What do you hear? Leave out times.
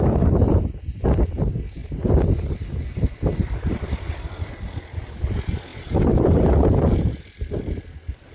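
Strong gusting wind buffeting the microphone.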